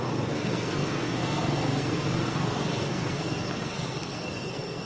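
Low rumble of a passing vehicle's engine, growing to its loudest about two seconds in and then fading away. Two faint steady high-pitched tones sound throughout.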